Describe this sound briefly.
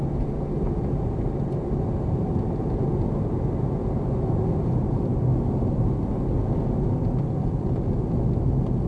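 A car driving, heard from inside the cabin: steady engine and tyre rumble.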